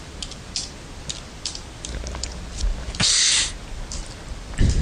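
Computer keyboard keystrokes: scattered single key presses entering debugger commands. About three seconds in there is a short breathy hiss, the loudest sound, and a low thump comes near the end.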